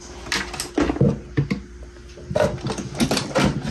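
Irregular sharp clicks and knocks of hard plastic as a Ninja blender's pitcher and lid are handled and pressed into place; the blender motor is not running.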